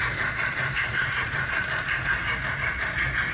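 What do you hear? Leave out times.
Sound-fitted N gauge model of an LMS Jubilee steam locomotive coasting, giving only a quiet, fast rattle of wheels and mechanism rather than working beats.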